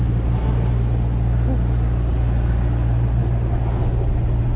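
Wind buffeting the microphone with the rush of breaking waves around a small sailing yacht in a rough sea: a steady low rumble under an even noisy hiss, with no distinct knocks or calls.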